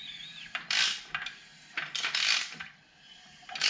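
A hand socket ratchet clicking in three short bursts about a second and a half apart, as the Honda CB550's engine is turned over by hand to bring the cam gear round.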